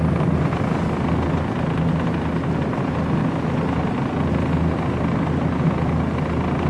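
Small motorboat's engine running steadily under way, a low even hum with a rush of wind and water over it.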